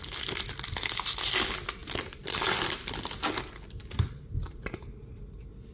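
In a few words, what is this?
foil wrapper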